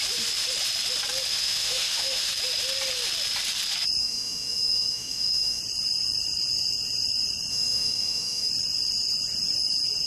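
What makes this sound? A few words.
sizzling food, insects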